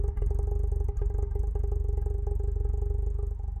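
Tofaş Doğan's four-cylinder engine idling steadily through its Konya exhaust, heard right at the tailpipe as an even, unchanging pulse.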